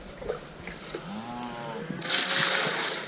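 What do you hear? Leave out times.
Water poured from a plastic measuring pitcher into plastic buckets for mixing calf formula.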